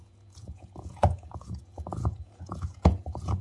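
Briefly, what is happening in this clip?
A dog gnawing and crunching on a chicken-wrapped chew stick: irregular bites and cracks in two busy spells.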